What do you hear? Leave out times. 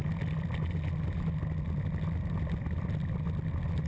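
Wind buffeting the microphone of a camera riding down a loose gravel road by bicycle, a steady low rumble along with the tyres crunching over gravel.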